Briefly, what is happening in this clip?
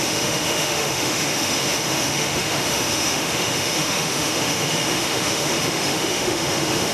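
F/A-18F Super Hornet's twin turbofan jet engines running on a carrier catapult with a steady high-pitched whine.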